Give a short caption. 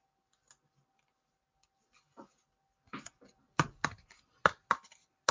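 Hard plastic card holders being handled.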